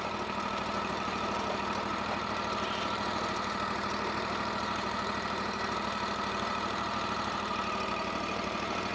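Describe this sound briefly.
Wood-Mizer LT40 portable sawmill running steadily.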